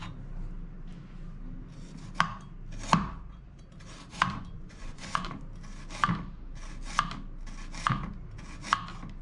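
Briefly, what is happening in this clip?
Kitchen knife slicing a red onion on a wooden cutting board.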